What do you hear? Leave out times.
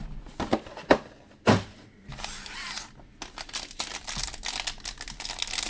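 Trading-card pack wrapper from a 2022 Prizm Football box being torn open and crinkled.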